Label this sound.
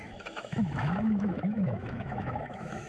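scuba bubbles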